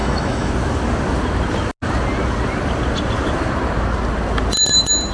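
Steady wind rush and road-traffic noise heard from an electric bike riding along a city street, with a momentary dropout of all sound about two seconds in. Near the end a bicycle bell rings twice in quick succession.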